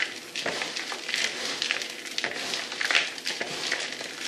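Hands stirring dry muesli of rolled oats, rye and barley flakes, almonds and dried fruit in a plastic bowl: an irregular dry rustling and crackling of the flakes as they are turned over.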